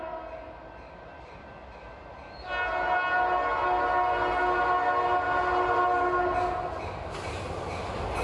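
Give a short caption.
Diesel locomotive air horn on a CN SD60 sounding long, long, short, long, the grade-crossing signal, as three locomotives running light pass at speed. The horn drops slightly in pitch as the lead unit goes by, with a loud rush of engine and wheel noise at the pass.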